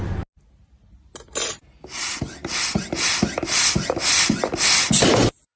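Quick repeated scraping strokes, about three a second, as a handheld tool is worked against a corrugated cardboard cat scratcher, with a short louder squeal near the end.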